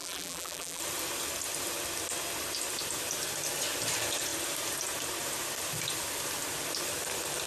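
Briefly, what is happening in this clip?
Pakoras deep-frying in hot oil: a steady sizzle with scattered fine crackles and pops.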